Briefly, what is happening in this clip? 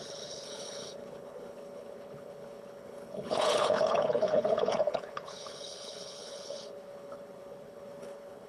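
Scuba diver breathing through a regulator underwater: a rush of exhaled bubbles.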